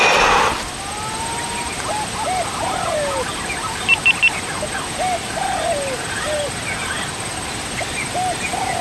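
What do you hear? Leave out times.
Green pigeons (punai) calling.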